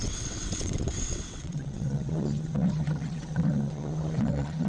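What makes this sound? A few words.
outboard motor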